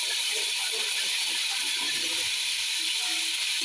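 Hot oil sizzling steadily as ginger-garlic paste fries with whole spices in a metal pot, with the scrape and clink of a metal spoon stirring against the pot. The sizzle cuts off suddenly at the end.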